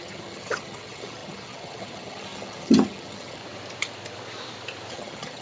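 Wet seafood being handled, with scattered squelches and drips and one louder wet slap about two and a half seconds in.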